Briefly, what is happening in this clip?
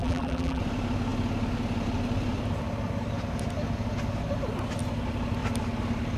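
Tow vehicle's engine running at low speed, a steady low hum heard from inside the cab.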